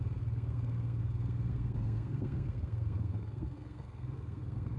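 Royal Enfield Himalayan 411cc single-cylinder motorcycle engine running steadily while riding, with a few short knocks.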